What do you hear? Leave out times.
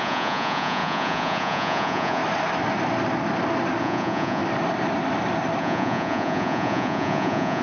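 Fire truck diesel engines idling in the station bays, a steady rumble.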